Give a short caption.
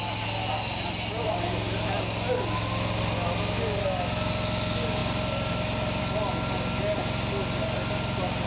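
LP-gas-powered hydraulic mold change cart running steadily as its hydraulic lift raises a loaded platform.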